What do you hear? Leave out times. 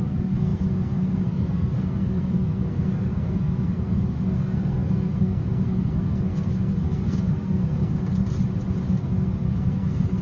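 Steady low drone of an airliner cabin while taxiing, from the jet engines at low power and the cabin air system, with a constant hum running through it.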